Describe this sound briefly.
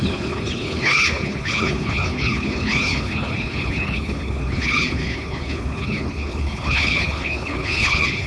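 Dawn chorus of many birds chirping and calling over one another throughout, with a low steady rumble of distant motor traffic underneath.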